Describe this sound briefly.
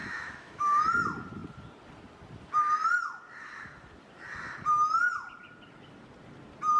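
Male Asian koel calling.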